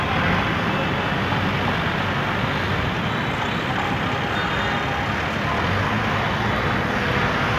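Passenger train running away down the track: a steady, even rumble, with general traffic noise underneath.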